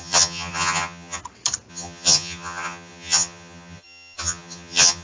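Typing on a computer keyboard: irregular keystrokes, some in quick runs, as text is edited. The sound drops out completely for a moment about three and a half seconds in.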